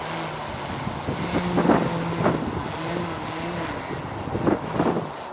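A 2.2 m Yak 54 radio-controlled aerobatic model plane flying overhead: its motor and propeller hum steadily, with a higher note that rises and falls as it manoeuvres. A few gusts of wind hit the microphone.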